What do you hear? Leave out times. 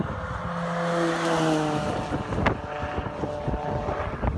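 Peugeot 206 GTI 180's 2-litre four-cylinder engine running hard as the car drives past at speed.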